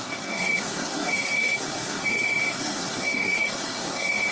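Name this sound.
backup alarm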